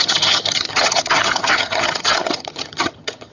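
Foil football card pack wrapper crinkling and tearing as it is pulled open by hand, a dense crackle that dies away about two and a half seconds in, with a few light clicks after.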